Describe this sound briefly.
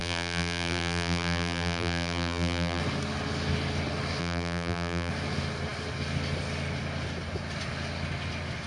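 Diesel engine of a John Deere tractor running steadily as it pulls a rotary hay rake, with gusts of wind buffeting the microphone.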